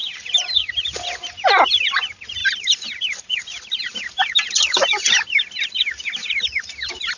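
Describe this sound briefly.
Grey francolin chicks calling without pause: a rapid stream of high, downward-slurred cheeps.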